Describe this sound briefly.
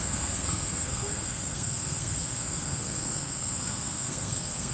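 Insects trilling in one steady, high-pitched unbroken tone over a low rumble.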